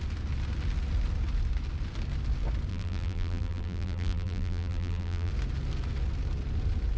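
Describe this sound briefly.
Heavy rain drumming on a car's roof and windscreen, heard from inside the cabin, over the deep, steady rumble of the car driving on a wet road.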